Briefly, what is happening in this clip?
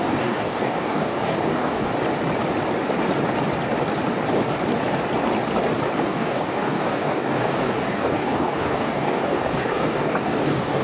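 Mountain stream rushing over rocks in small rapids: steady, unbroken water noise.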